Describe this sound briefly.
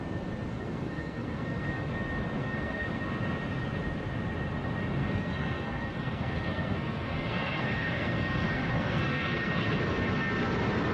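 Airbus A320's IAE V2500 turbofan jet engines at takeoff power during the takeoff roll.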